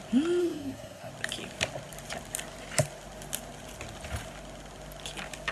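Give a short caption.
A cardboard gift box and the plastic cosmetic packages inside it being handled and sorted: scattered light clicks and taps.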